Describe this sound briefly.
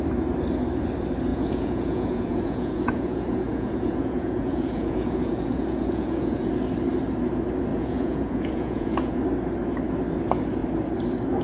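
A steady, even low hum that does not change, with a faint tick now and then.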